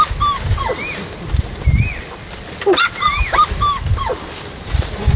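A puppy whimpering and yelping in many short, high-pitched cries that rise and fall, a loud cluster of them about two and a half seconds in. Dull thumps sound among the cries.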